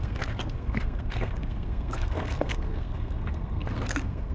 lapping waves, clogs, gulls, crow, S-bahn, walking ...
Sonopoetic paths Berlin